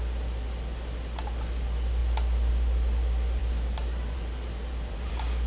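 Four faint, isolated computer mouse clicks, spaced a second or so apart, over a steady low hum.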